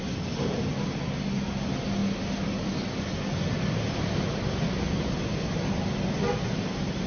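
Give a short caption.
Steady low rumble of motor vehicles running, with faint voices now and then.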